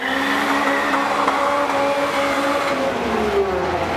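Drag cars' engines at the start line, one held at steady raised revs for about three seconds, then falling in pitch as the revs drop near the end.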